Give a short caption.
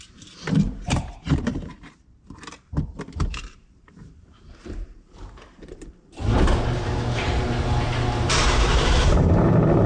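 A few scattered knocks and clicks.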